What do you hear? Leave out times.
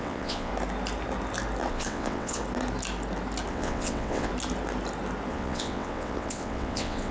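Close-miked eating of curried chicken leg: biting and tearing meat from the bone and chewing, heard as many small sharp clicks and crunches, over a steady low hum.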